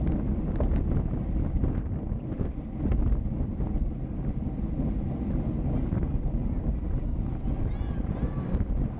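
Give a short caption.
Wind rushing over the microphone of a camera on a racing road bicycle at speed, a steady low rumble.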